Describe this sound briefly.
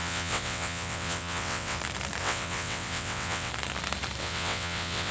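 Rain falling steadily on garden plants: an even hiss with many small ticks of drops striking leaves.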